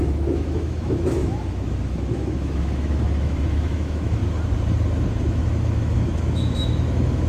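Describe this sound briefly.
Engine and road noise of a moving vehicle heard from on board, a steady low rumble with scattered rattles and knocks.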